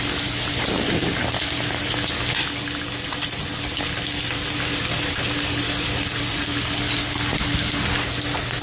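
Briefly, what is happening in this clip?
Strips of smoked bacon, fried crisp, sizzling in a nonstick frying pan: a steady hiss of frying fat with frequent sharp pops and crackles.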